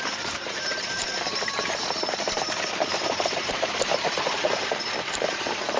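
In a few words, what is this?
machine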